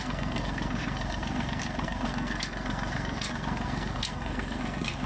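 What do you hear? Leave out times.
Tractor diesel engine running steadily at a fixed speed, driving a tubewell pump through a shaft.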